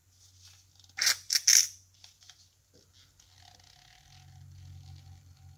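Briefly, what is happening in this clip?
Plastic syringe knocking and scraping against the rim of a small tin of finishing oil while oil is drawn up: a couple of light clicks.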